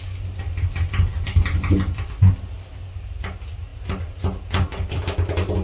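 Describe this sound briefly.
Gloved fingers pressing and smoothing epoxy putty around a bathtub drain hole: irregular rubbing and clicking against the tub.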